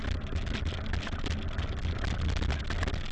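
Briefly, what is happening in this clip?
Wind buffeting the camera's microphone while riding a bicycle: a loud, steady rumble and rushing noise.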